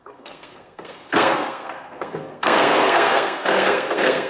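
Cordless power driver driving screws into wooden boards, in two runs: a short one about a second in and a longer one of about two seconds just after.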